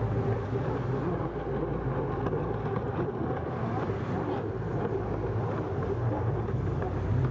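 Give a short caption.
Racing personal watercraft (jet skis) running at speed out on the water. Their engines make a steady drone, mixed with waves and wind noise on the microphone.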